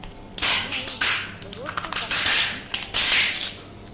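A series of about six loud, short swishing noises right at the microphone, each lasting under a second.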